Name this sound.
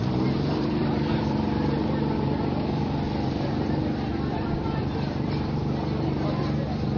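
engine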